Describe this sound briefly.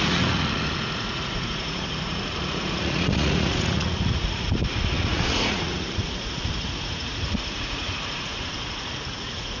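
Motorcycle ridden along a road.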